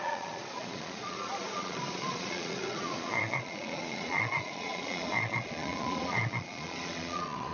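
Frog croaking: four short croaks about a second apart in the second half, each with a doubled pulse.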